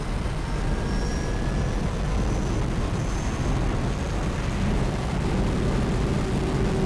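Tesla Model 3 Performance (dual-motor) accelerating at full throttle, heard from inside the cabin: loud, steady wind and tyre noise with a faint high electric-motor whine that rises in pitch as the car gathers speed.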